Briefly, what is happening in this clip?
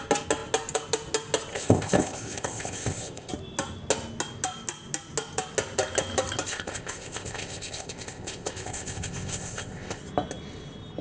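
Wire whisk beating a raw egg in a stainless steel bowl.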